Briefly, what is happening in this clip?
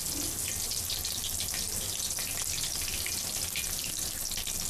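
Batter-coated green chillies (mirchi bajji) deep-frying in hot oil in a kadai: a steady sizzle full of small crackling pops.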